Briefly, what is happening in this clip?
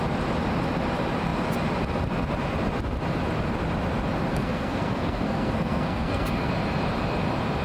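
Steady, loud rushing noise of an Airbus A320-214 jet airliner with CFM56 engines, landing and rolling out.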